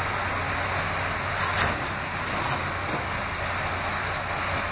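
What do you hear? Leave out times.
Inside an R68A New York City subway car running between stations: steady rail and running noise throughout.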